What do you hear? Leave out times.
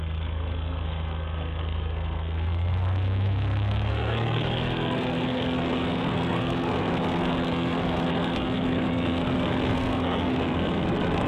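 Cessna 182's piston engine and propeller heard from inside the cabin, running steadily at low power while taxiing.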